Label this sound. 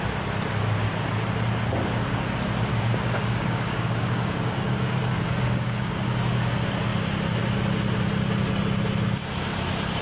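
car engine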